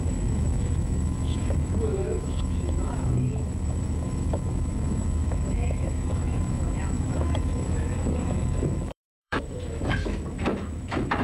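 Heavy low hum with a steady high whine from a poor-quality 1981 reel-to-reel videotape soundtrack, with faint, muffled voices under it. The sound cuts out completely for a split second near the end, and a voice then comes through more clearly.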